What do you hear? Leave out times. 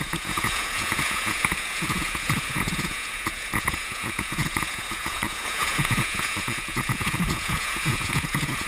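River water rushing through shallow riffles around a kayak, with kayak paddle strokes and irregular low buffeting on the camera microphone.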